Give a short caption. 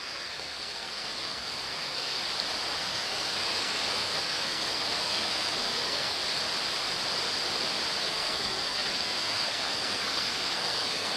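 Steady rush of creek water running over rocks in a small cascade.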